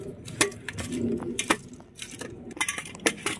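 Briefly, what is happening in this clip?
Hand mixing small raw fish with salt and turmeric in a stainless-steel bowl: irregular light clinks and taps of fingers and fish against the metal.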